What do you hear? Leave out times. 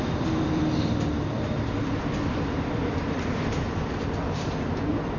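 Cabin noise inside a 2017 Nova Bus LFS diesel city bus under way: steady engine and drivetrain noise with scattered clicks and rattles.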